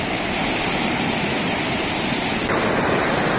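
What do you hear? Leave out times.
Steady rush of a fast, muddy river.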